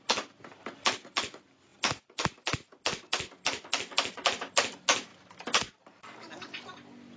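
Pneumatic nail gun firing rapidly into pine slats, a quick run of sharp shots about three a second that stops about five and a half seconds in.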